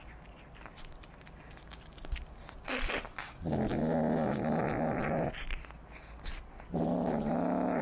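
Kitten eating tuna flakes with faint wet chewing and licking clicks. A short, loud burst of noise comes about three seconds in. After it the kitten growls low and rough twice, each growl lasting one to two seconds, a food-guarding growl while it eats.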